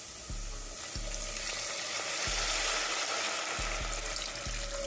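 White wine poured from a bottle into a hot stainless steel pot of onion and garlic frying in butter: a steady pouring splash with sizzling as the wine hits the hot fat, growing louder after about a second.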